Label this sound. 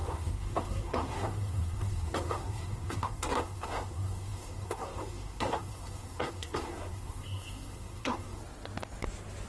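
stirring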